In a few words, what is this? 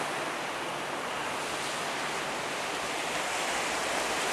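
ocean surf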